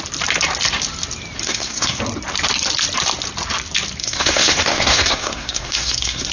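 Running water splashing unevenly onto a Cane Corso's head and coat as the dog is wetted for its bath.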